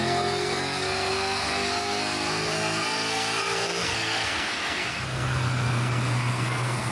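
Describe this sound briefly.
Holden HSV's LS V8 with a Chopper Reid camshaft making a full-throttle run on a chassis dyno.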